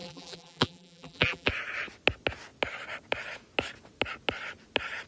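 Stylus writing on a tablet: a dozen or so sharp taps as the tip touches down, with short scratchy strokes between them as the figures are written.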